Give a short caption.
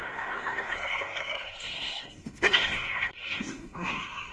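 Domestic cat caterwauling: several long, wavering yowls, one after another, the mating yowl of cats.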